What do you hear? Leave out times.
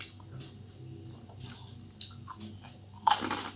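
Chewing and soft mouth clicks of a person eating rice and curry by hand.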